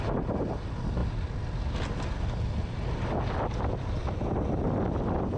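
Motorcycle riding along a road: a steady low rumble of engine and road noise, with wind buffeting the microphone.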